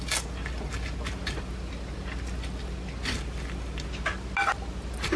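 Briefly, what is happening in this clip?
Kitchen handling sounds: ceramic plates and food being moved on a countertop, with scattered light clicks and taps.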